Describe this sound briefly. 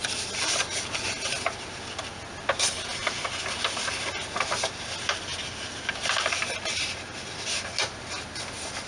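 A sheet of paper crinkling and crackling as it is folded and creased by hand, with scattered sharp crackles and taps.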